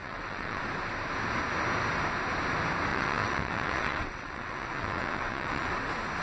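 R46 subway car rolling along the track past a station platform, heard from inside the car as a steady rushing noise of wheels and running gear, with a short dip about three and a half seconds in.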